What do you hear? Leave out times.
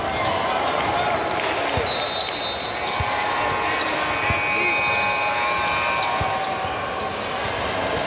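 A basketball game in a large gym: a ball dribbling on a hardwood court with repeated knocks, high sneaker squeaks, and players and spectators calling out.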